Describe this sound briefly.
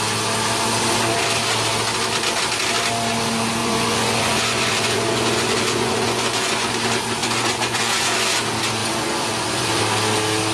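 Belt-driven wood sawdust machine running on an electric motor and grinding wood fed into its hopper into sawdust: a loud, steady hum over a dense grinding hiss. The hum shifts a little in pitch and dips in loudness a few times as the load changes.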